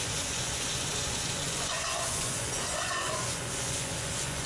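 Cubed catfish frying in hot oil in a pan: a steady sizzle that flares up louder twice, about two and three seconds in.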